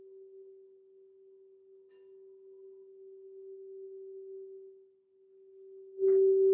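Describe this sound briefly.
A single steady ringing tone from a sound-healing instrument such as a singing bowl, swelling and easing a little as it sounds.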